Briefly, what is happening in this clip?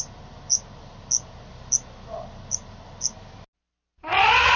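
A sequence of animal calls.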